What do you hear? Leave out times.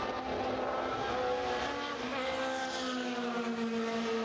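Race cars at speed passing one after another down a straight, engines at high revs.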